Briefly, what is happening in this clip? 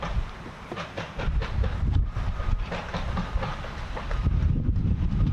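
Construction machinery running in the background as a loud, uneven low rumble mixed with wind on the microphone, with scattered knocks.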